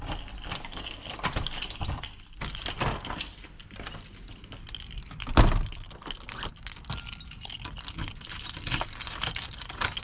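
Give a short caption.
Keys jangling in the hand while a uPVC door is unlocked, opened and locked.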